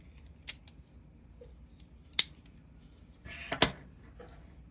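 3D-printed plastic folding utility knife clicking as it is worked: three sharp clicks, the loudest two about two and a half and four seconds in, the last with a short scrape as the knife is set down on the wooden bench.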